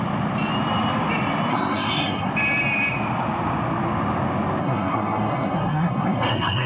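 Busy street traffic: a steady wash of engine and tyre noise, with short high tones a second or two in and a car horn sounding near the end.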